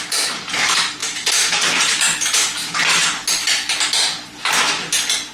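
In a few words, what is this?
fender hardware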